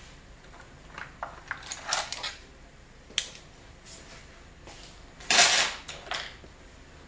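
Pens and pencils clicking and rattling against each other and against a plywood desk organizer as they are handled: a few short clatters, the loudest about five and a half seconds in.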